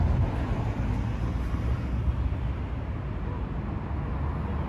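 Steady road traffic noise, with wind rumbling on the microphone.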